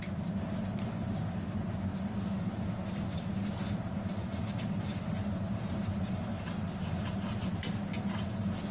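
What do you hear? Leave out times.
A steady low mechanical hum, like a fan or blower running, with a few faint clicks and handling noises scattered through it.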